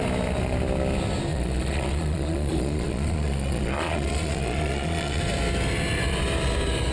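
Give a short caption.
Synergy E7se electric RC helicopter flying overhead: its rotor blades and motor whine, the pitch sliding up and down as it moves and manoeuvres.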